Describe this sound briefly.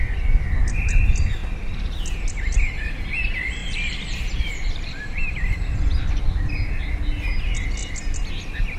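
Many wild birds chirping and calling in quick short notes and trills, over a faint background of insects.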